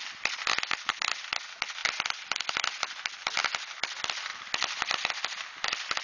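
A box of small firecrackers going off, setting each other off in a rapid, irregular string of sharp pops, several a second, over a crackling hiss.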